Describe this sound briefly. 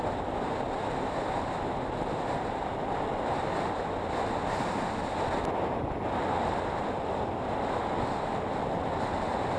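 Kawasaki KLE dual-sport motorcycle riding along a gravel track, its engine and tyre noise mostly covered by a steady rush of wind on the microphone.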